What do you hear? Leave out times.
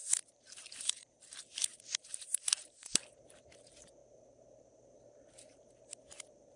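Glossy slime being stretched and squeezed by hand, giving a run of sharp little clicks and pops.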